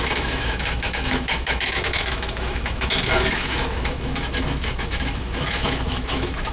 Baseline Sub, Boulder, CO, USA - Sound of Cooking